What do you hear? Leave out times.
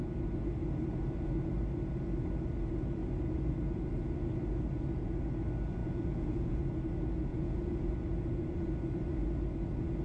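Steady in-flight cabin noise of a Boeing 737-800 heard from a window seat over the wing: the CFM56-7B jet engines and the airflow make a constant low drone with a deep hum and two faint high steady whines, unchanging throughout, as the airliner descends.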